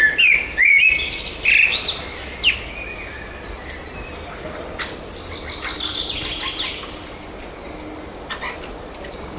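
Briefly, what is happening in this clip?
Songbird singing.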